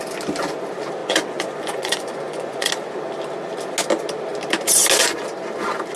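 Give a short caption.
Repeated sharp clicks and clacks of hard plastic and metal parts being handled as caster wheels are bolted onto a plastic platform cart.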